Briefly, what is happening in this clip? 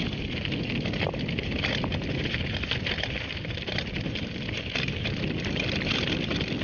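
Wind buffeting the microphone while a Jamis Dakar XAM mountain bike rides fast downhill on a dirt trail, with steady tyre noise and rattles and knocks from the bike over rough ground.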